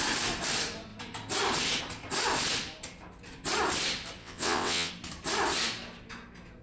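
Pneumatic impact wrench on a pickup truck's wheel, spinning the lug nuts in a series of about seven short loud bursts, about one a second.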